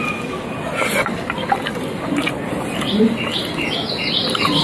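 A small bird chirping: a quick run of short, high notes that starts about three seconds in. A few faint clicks come before it.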